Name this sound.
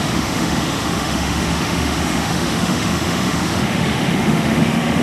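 traffic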